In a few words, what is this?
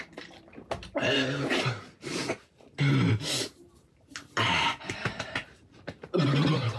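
coughing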